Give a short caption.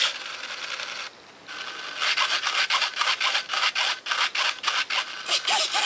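Micro RC servos driving the control surfaces rapidly back and forth during a control surface check.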